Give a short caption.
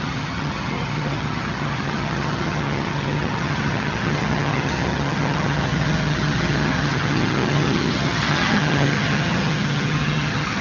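Outdoor road-traffic noise: a steady rushing background.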